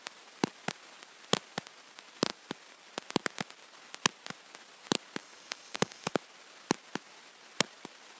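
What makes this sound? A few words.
audio crackle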